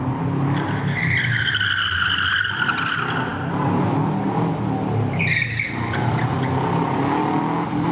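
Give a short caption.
Subaru Impreza rally car's flat-four engine revving hard, its pitch climbing and falling again and again through gear changes and braking, with tyres squealing through the turns.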